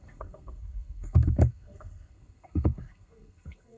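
Computer keyboard keystrokes: a short cluster of taps about one and a half seconds in, and another couple near three seconds.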